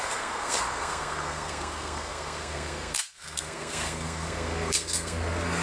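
A break-barrel pellet gun fires once about two and a half seconds in, a single sharp crack. Two fainter clicks follow close together about two seconds later. A low steady hum builds underneath throughout.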